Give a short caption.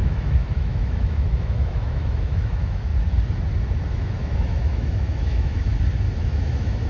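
General Electric CF6-80C2 turbofans of an Airbus A300 freighter at takeoff power, a loud, steady low rumble through the takeoff roll and lift-off.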